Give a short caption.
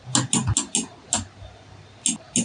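Keys tapping on a backlit laptop keyboard and mouse buttons clicking, in short irregular runs.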